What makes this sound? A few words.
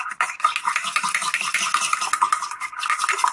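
spoon stirring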